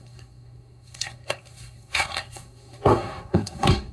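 Plastic clicks as the battery pack is unlatched and pulled off a cordless hedge trimmer, then a few sharp knocks about three seconds in as the tool is set down on a table.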